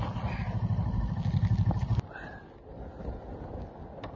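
Low rumble of wind buffeting the microphone, with a few handling clicks. It cuts off abruptly almost two and a half seconds in, leaving a faint outdoor hush with a few small ticks.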